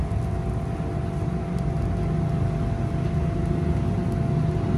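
A workshop power tool's electric motor running steadily, a constant hum with a faint steady whine.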